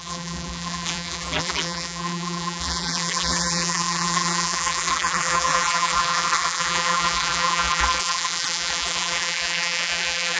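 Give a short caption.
G scale model train running along outdoor track, its wheel and motor noise building as it nears.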